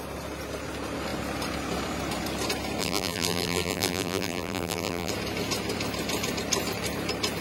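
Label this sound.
tractor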